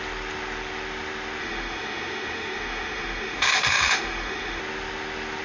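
Steady low room hum with a few fixed tones. A little past halfway there is one brief, bright clatter-like sound lasting about half a second.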